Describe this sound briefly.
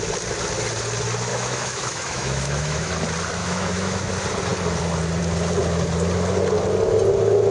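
Land Rover 4x4 engines working under load as the vehicles crawl through deep mud and up a muddy bank.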